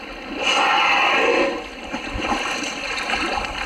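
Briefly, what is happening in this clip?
A humpback whale surfacing close by and blowing.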